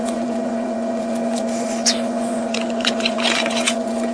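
Trading cards and a plastic card case being handled on a playmat: a few light clicks and rustles, bunched about three to four seconds in, over a steady hum.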